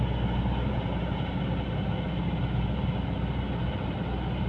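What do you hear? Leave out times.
Heavy diesel engine running steadily with an even low hum.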